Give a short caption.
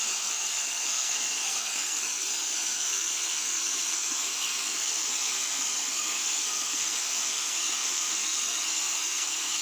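An RC car's electric motor and gear train running steadily at high speed, spinning a 12-volt DC motor as a generator, with a constant high whir. This is the self-charging setup under load, feeding a battery through a balance charger at about 3 to 4 amps.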